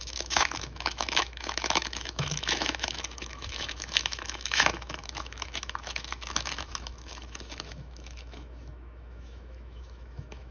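Foil wrapper of a trading card pack being torn open and crinkled by hand, in quick irregular crackles and snaps, which die down about seven and a half seconds in.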